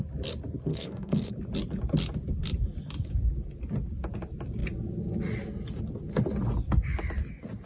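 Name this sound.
ratchet spanner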